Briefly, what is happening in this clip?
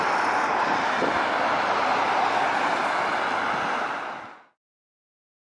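Steady city street noise from traffic and a CAF streetcar, with a few faint clicks.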